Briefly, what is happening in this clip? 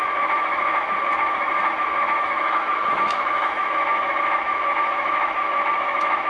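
Steady engine hum from an HO-scale diesel locomotive's DCC sound decoder idling through its small speaker, thin and without bass.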